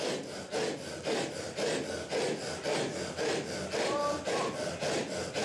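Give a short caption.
A circle of men chanting Sufi dhikr together as a rhythmic, rasping breath from the chest (the 'imara' of a hadra), a steady sawing-like pulse.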